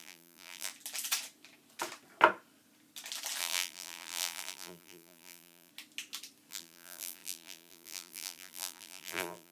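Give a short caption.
Packaging of a Minecraft mini-figure blind box being handled and torn open by hand: irregular crinkling and tearing rustles with a few sharp snaps.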